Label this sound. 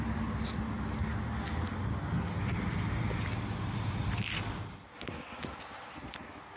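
car engine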